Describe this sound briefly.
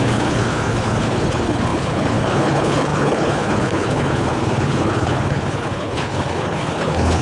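Street and market ambience dominated by motorbike engines running and passing, with people's voices in the background.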